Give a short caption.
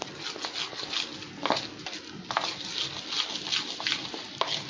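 Metal spoon stirring thick besan (gram-flour) batter in a plate, scraping and clinking against the dish in quick repeated strokes.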